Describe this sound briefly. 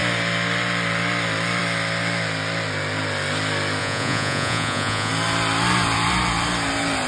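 Super modified 4WD pulling trucks' engines running hard at high revs while dragging a weight sled down a dirt track.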